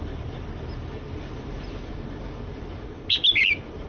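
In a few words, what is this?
bulbul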